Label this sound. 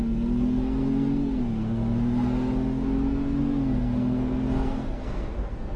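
SUV engine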